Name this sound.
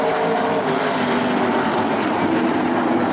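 race cars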